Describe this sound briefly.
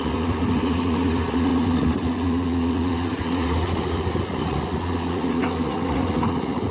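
Diesel engine of a Doosan wheeled excavator running steadily with a constant drone while it digs and loads sand, with a few sharp knocks.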